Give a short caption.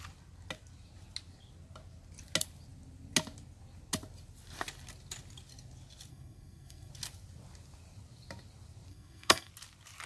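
Machete chopping at a thin green sapling stem.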